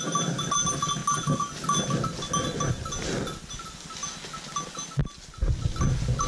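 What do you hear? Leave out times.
A flock of sheep and goats on the move.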